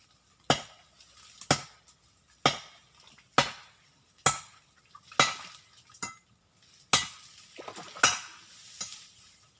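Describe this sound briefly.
A machete chopping at branches.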